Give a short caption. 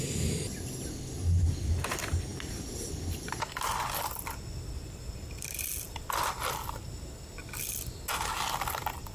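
Objects being handled by hand: scattered clicks and knocks.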